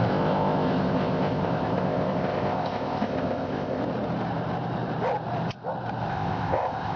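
Ford 4x4 mud truck's engine running steadily at a loud level, with a brief dip just before six seconds in.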